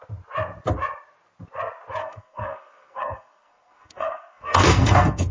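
Dog barking in a run of short barks, about two a second, followed about four and a half seconds in by a louder, noisy burst lasting about a second.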